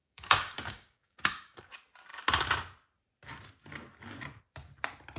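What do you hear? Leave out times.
Plastic toy car being crushed under stiletto heels on a hardwood floor: irregular thunks, creaks and clicking cracks as the plastic body gives way, with short quiet gaps between bouts of pressing.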